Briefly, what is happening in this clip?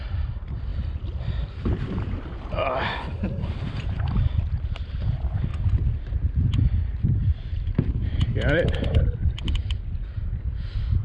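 Steady low rumble of wind on the microphone and water around the kayak.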